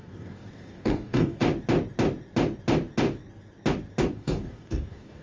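Hammer driving a nail into a wall: about a dozen sharp blows, roughly three a second, with a brief pause partway through and a lighter final tap.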